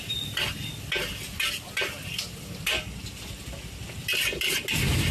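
A metal ladle scraping and clanking against a wok as noodles are stir-fried over a charcoal fire, with frying sizzle underneath. About four and a half seconds in, a loud, steady low rumble takes over.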